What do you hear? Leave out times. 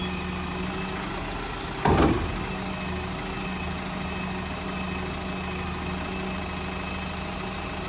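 Mack front-loader garbage truck with a Curotto-Can arm running on hydraulics over its diesel engine.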